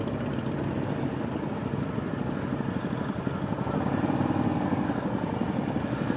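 Motorcycle engine, the 865cc parallel twin of a 2015 Triumph America cruiser, running at low revs with a steady low rumble as the bike rolls slowly, heard through a helmet cheek-mounted microphone.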